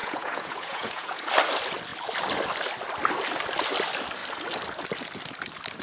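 A packraft paddle dipping and pulling through lake water: irregular splashing and dripping, with one louder splash a little under one and a half seconds in.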